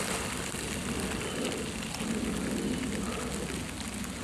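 Woodland ambience: a steady hiss with a few faint, scattered ticks.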